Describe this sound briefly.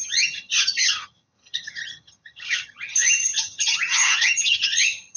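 A mixed aviary of cockatiels, lovebirds, mynas and other small cage birds calling all at once: overlapping chirps, trills, whistles and squawks.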